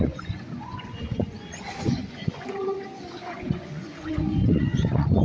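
Outdoor ambience: wind buffeting the phone's microphone, with faint, scattered distant voices.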